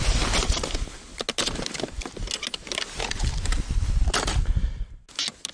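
Sharp plastic clicks and knocks of a tackle box being opened and lures handled, with rustling over a low rumble.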